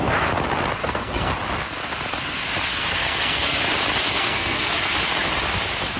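Rushing running noise heard inside a rubber-tyred Alstom NS-16 metro car in motion, swelling and turning hissier in the middle as a train passes close alongside on the next track.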